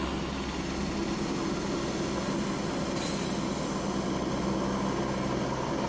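Helicopter running steadily on a lifting job, a continuous low drone with a dense, even noise over it.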